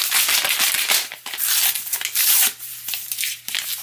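Drink-mix pouch torn open by hand: paper rustling and crackling, with one longer rip a little after two seconds in, then lighter crinkling as the opened pouch is handled.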